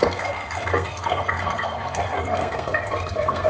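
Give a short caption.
A thin stream of reverse-osmosis water from a three-way kitchen tap runs into a wine glass standing in a stainless-steel sink, splashing steadily.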